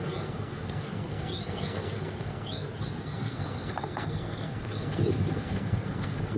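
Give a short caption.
Small birds calling with short, rising chirps, repeated many times, over a steady low rumble.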